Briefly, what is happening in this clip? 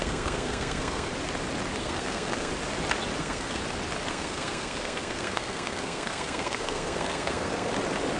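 Steady rain falling.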